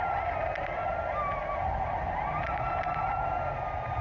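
Ambient drone from an experimental cassette: a steady hiss-like band with faint, slowly wavering high tones over it. A few soft clicks come about a second in and again near the end.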